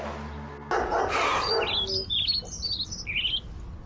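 Small birds chirping: a quick run of short, high-pitched chirps, each sliding downward, starting a couple of seconds in. They follow a brief burst of noise just after the first second.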